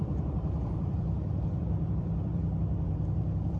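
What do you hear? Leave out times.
City bus under way, heard from inside the cabin: the engine hums steadily over low road rumble.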